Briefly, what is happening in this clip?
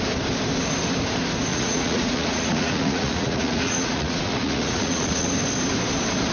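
Passenger coach rolling along the track at speed: a steady rumble of wheels on rails, with short high-pitched wheel squeals coming and going.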